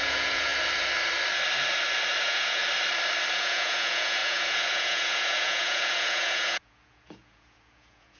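Heat gun running steadily, blowing hot air onto a shrink-plastic charm to shrink it. It cuts off suddenly about six and a half seconds in, leaving near quiet with one soft thump.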